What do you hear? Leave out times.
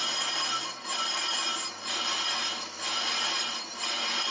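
Lathe boring bar cutting the inside of a cast iron truck brake drum as it turns.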